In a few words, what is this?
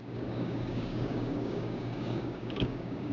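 car wash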